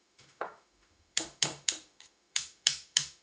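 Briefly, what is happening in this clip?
Small hammer tapping a steel punch to drive the sear pin out of a Browning Hi-Power pistol frame. Sharp metallic taps: a couple of single ones.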